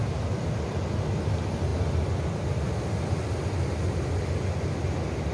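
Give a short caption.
Mountain river rapids rushing over boulders: a steady, unbroken rush of white water.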